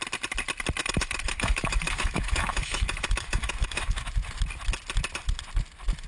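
Quick running footfalls on sandy ground, about three or four heavy thumps a second, with a clatter of gear and the paintball marker knocking between strides.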